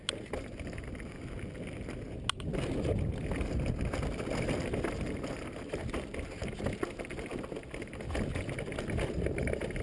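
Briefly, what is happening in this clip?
Mountain bike descending fast: wind buffeting the bike-mounted camera's microphone over rolling tyre rumble.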